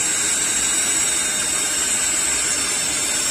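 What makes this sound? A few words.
drill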